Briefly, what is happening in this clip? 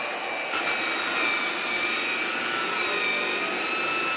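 Tacklife PPGJ01A variable-speed polisher running at a raised speed with a Velcro-backed sandpaper disc, sanding a bevel onto a wooden board's edge.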